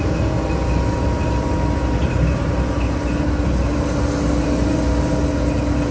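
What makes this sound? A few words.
excavator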